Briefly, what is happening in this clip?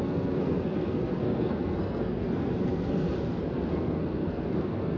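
Steady cabin noise of a Mitsubishi Pajero cruising on a highway.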